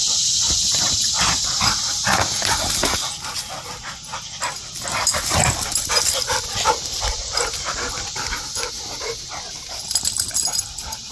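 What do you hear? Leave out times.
A dog panting in quick, rhythmic breaths.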